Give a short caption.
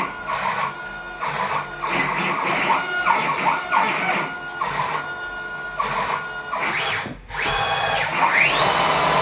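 Axis drive motors of a homemade CNC router moving the gantry: a whine that rises in pitch as each move speeds up, holds, and falls as it slows, repeated over many short moves.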